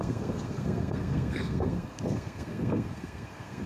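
Wind buffeting the microphone in gusts, a low rumble that rises and falls unevenly.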